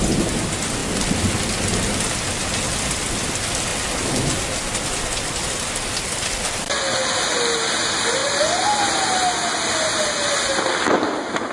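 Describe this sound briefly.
Heavy rain pouring steadily.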